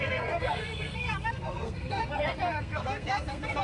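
Several people talking over one another in a heated verbal argument, with a steady low rumble of outdoor street noise underneath.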